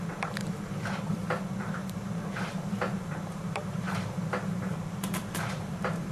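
Fingers working a section of coiled afro hair close to the microphone: irregular soft rustles and small clicks, with a sharper tick about three and a half seconds in and a quick cluster a little later. A steady low hum runs underneath.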